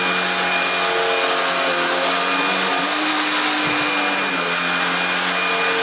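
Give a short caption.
Shark IZ320EUT cordless stick vacuum running at maximum suction, its DuoClean PowerFins floor head pushed over carpet: a steady motor whine and air rush whose pitch shifts slightly a couple of times as the head moves.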